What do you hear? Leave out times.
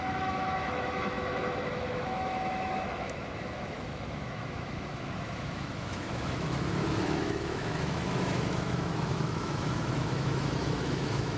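Traffic at a railway level crossing: a passenger train running away into the distance.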